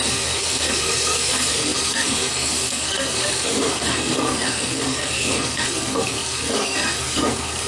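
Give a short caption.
Green peas and browned onions sizzling as they sauté in an aluminium pressure cooker, with a metal spoon scraping and clinking against the pot as they are stirred.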